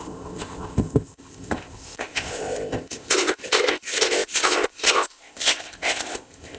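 Papery rustling of a disposable cloth being unfolded. Then a quick run of light clicks, taps and crinkles as coffee capsules and sachet packets are handled and set into plastic drawer organizer trays.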